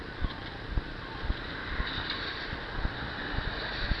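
Low rumble with irregular thumps and a steady hiss, typical of wind and movement on a small moving camera's microphone.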